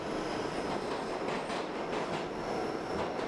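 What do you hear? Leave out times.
R46 subway train running past at speed, with a dense rumble and rapid clacking of wheels over rail joints.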